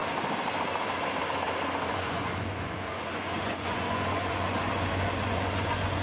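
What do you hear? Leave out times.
Heavy diesel machinery working: a Shantui crawler bulldozer running, its steel tracks clattering and squealing, alongside dump truck engines as a load of dirt and rock is tipped.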